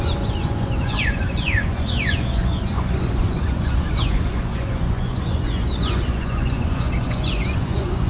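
Small birds calling with short, sharp downward-sweeping whistles, several in quick succession about one and a half seconds in and then scattered every second or so, over a steady low background rumble and a thin steady high-pitched tone.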